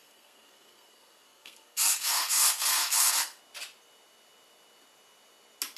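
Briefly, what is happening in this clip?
Servos in a Freewing 90mm F-16 foam RC jet driving the flaperons: a short burst of rapid clicks.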